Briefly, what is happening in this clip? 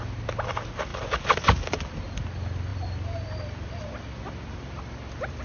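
Small game bird dust bathing in a shallow dish of dry dirt: scattered scratching and pattering as it kicks and flicks the soil, in two busy spells, over a low steady hum.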